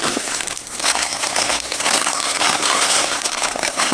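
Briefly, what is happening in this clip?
Crinkling of plastic bags and gritty rustle of coarse salt being rubbed onto whole raw fish on metal trays, with scattered small clicks and taps.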